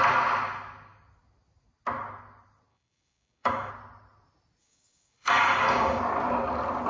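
Hokku, a large Zen temple barrel drum, struck with wooden sticks: three single strokes about two seconds apart, each ringing out and dying away, then a hard stroke about five seconds in that runs into continuous rapid drumming. It is the signal for morning sutra chanting and zazen.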